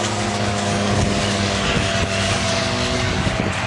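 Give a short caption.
Single-engine propeller aircraft flying overhead, its engine and propeller running at a steady pitch over a wide rushing hiss.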